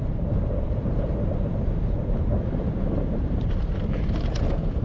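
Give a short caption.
Steady low wind rumble on the microphone and road noise from riding a bicycle.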